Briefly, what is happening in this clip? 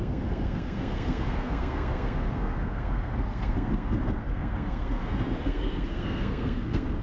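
Wind rushing over the microphone and road noise while riding a bicycle, steady and loud.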